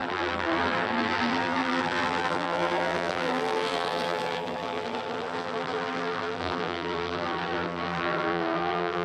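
A 1965 Chevrolet Corvette's 396 L78 V8 and a 1978 Camaro Z28's 350 V8 accelerating hard side by side down a drag strip at full throttle. The engine notes climb in pitch and fall back at gear changes about three and a half and six and a half seconds in. The Corvette's 1-2 shift sounded like it had some issues.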